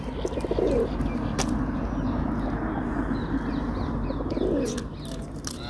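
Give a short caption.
Feral pigeons cooing.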